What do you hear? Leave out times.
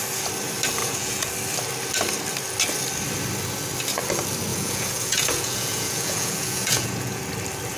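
Pork pieces frying in oil in a metal pot, just coated with a fish-sauce and caramel seasoning, under a steady sizzle.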